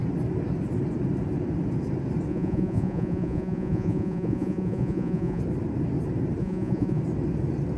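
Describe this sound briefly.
Steady low rumble of a Boeing 737 airliner's cabin in flight: engine and airflow noise heard from a window seat over the wing.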